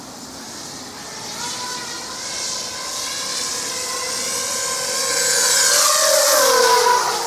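ZMR250 racing quadcopter's brushless motors and props whining, growing louder as it closes in and passes close by about six and a half seconds in, the pitch dropping as it goes past.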